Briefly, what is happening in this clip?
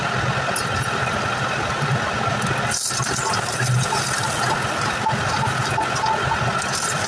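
Gas stove burner running steadily under a wok of heating oil, with faint crackles and small clicks.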